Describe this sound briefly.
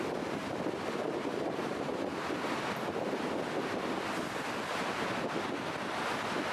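Steady noise of tyres and traffic on the road inside a tiled road tunnel, even throughout, with no distinct engine note or horn.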